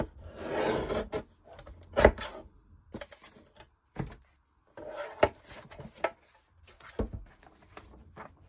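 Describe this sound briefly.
Paper sheets being handled and folded on a tabletop: rustling and rubbing, with scattered taps and knocks.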